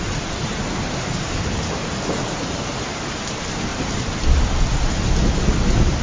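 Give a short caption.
Steady rain with thunder rolling in several times, low rumbles that swell up suddenly and die away.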